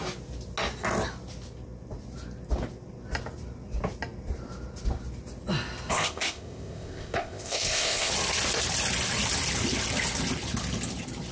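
Pot knocks and clatter, then, about seven seconds in, cooked noodles being drained: water pours out of the pot into the sink for about four seconds and stops.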